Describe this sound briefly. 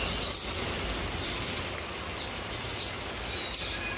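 Small birds chirping in short, scattered high notes over a steady low background rumble.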